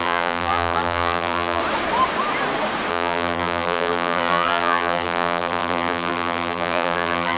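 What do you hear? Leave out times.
Shallow creek water rushing steadily over smooth rock, with voices in the background.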